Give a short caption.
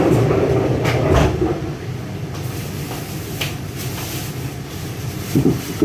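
Kitchen clatter while cooking.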